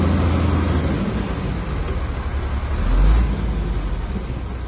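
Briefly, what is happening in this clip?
A bulldozer's diesel engine working.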